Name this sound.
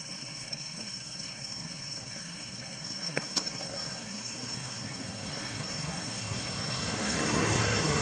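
engine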